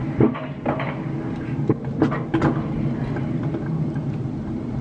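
Alpine coaster sled rolling along its metal rail track: a steady low rumble with sharp clacks every half second or so.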